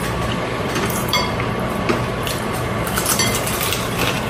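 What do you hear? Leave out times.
A person eating crispy homemade Korean-style fried chicken by hand.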